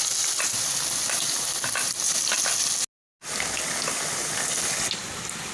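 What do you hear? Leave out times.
Masala-batter-coated paneer pieces deep-frying in hot oil in a kadai: a steady sizzle with small crackles.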